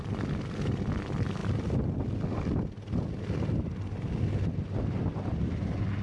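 UH-1Y Venom helicopter's four-blade main rotor and twin turboshaft engines running at high power as it lifts off and flies away low, with rotor wash buffeting the microphone. The sound shifts abruptly a few times.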